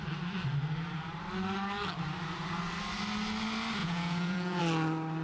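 Rally car engine driving hard toward the listener on a tarmac stage. The engine note climbs and steps down at gear changes about two and four seconds in, then dips and picks up again a second later.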